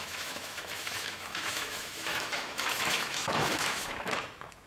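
Sheets of paper of different sizes and materials rustling and crinkling as they are handled, with a louder crackle about three and a half seconds in.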